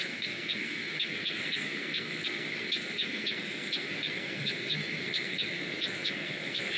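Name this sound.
heron chicks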